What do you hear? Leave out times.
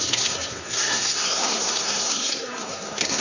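Water running from a steel tap and splashing onto cupped hands.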